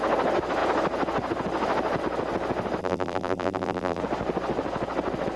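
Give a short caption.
Helicopter engine and rotor noise heard from on board.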